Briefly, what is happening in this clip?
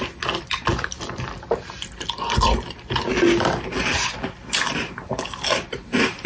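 Close-up chewing of Reese's Puffs cereal in milk: a continual run of short, wet crunches and crackles as the puffs are bitten and chewed.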